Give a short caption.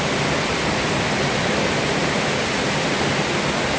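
Steady, even rushing noise with no clear source.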